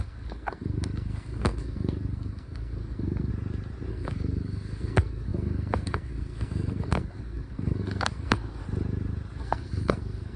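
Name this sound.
cat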